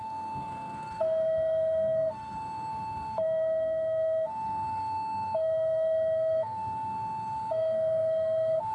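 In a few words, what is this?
level crossing alarm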